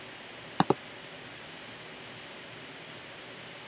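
Two quick computer mouse clicks close together about a second in, over faint steady hiss.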